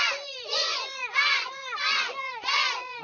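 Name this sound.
children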